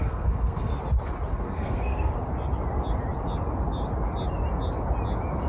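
Wind rumbling on the microphone, with a low bump about a second in. Birds call over it, a quick series of short high chirps through the middle.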